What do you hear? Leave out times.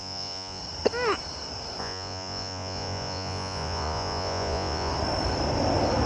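Crickets chirping steadily in a high, even drone.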